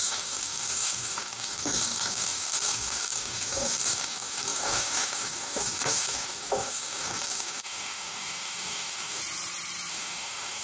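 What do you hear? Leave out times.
Chopped onions dropped into hot oil and frying in a pan.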